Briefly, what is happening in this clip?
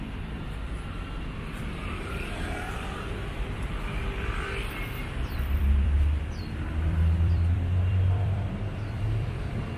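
Road traffic noise: motor vehicles running and passing.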